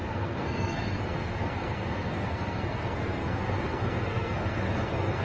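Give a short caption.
JR East E653 series limited-express electric train pulling out of the platform and running past, with steady wheel and rail noise.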